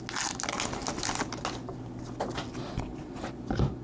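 Hockey cards being slid out of a torn foil pack wrapper, the foil crinkling with a run of quick small clicks, then the cards being flicked through one by one with light ticks. About four seconds in comes a single sharper tap, the loudest sound.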